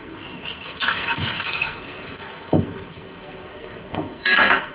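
Rock salt poured from a glass bowl into a pot of tomato charu, a brief hissing patter about a second in. A loud, sharp ringing clink comes near the end.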